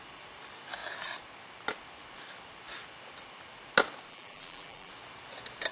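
A few sharp knocks from metal camp cookware being handled, the loudest about four seconds in, then a quick rattle of small clicks near the end.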